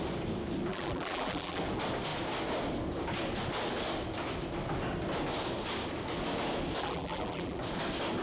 Punta Arenas, Región de Magallanes y de la Antártica Chilena, Chile - storm log - seaweed drying process
Seaweed drying process, wind = thunderstorm
"The Natural History Museum of Río Seco is located 13.5 km north (av. Juan Williams) of the city of Punta Arenas, in the rural sector of Río Seco, within the facilities of Algina SA; a seaweed drying Company, which have kindly authorized the use of several of their spaces for cultural purposes, as long as they do not interfere with the output of the Company. These facilities were built largely between 1903 and 1905, by the The South America Export Syndicate Lta. firm."
14 March 2019